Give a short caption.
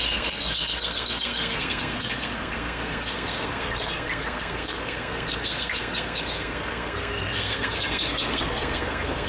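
Great-tailed grackles calling.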